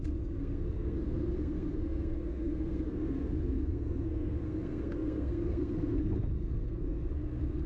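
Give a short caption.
Sport motorcycle engine running at a steady cruise, a droning note that holds one pitch, with heavy low-pitched noise underneath.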